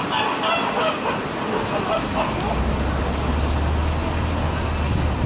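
Repeated honking calls of birds, coming quickly one after another and dying away after about two seconds, then a low steady hum.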